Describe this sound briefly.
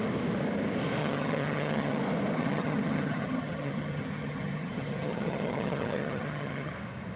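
Boeing 737-800's twin CFM56-7B turbofan engines at takeoff thrust as the jet rolls down the runway.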